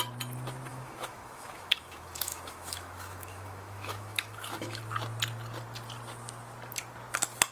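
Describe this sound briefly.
Close-up eating sounds: chewing and crunching mouthfuls of raw salmon salad and a fresh radish, with many sharp crunchy clicks throughout and a low hum underneath at times.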